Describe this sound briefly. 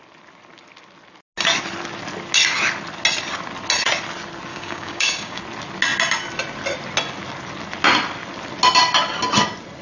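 Water boiling around diced potatoes in a stainless steel saucepan, a steady bubbling.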